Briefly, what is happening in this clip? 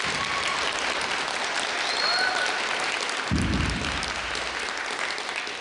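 Audience applauding steadily.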